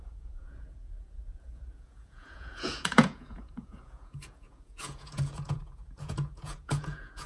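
Handling of makeup items: a knock about two and a half seconds in, then a quick run of sharp clicks and rubbing.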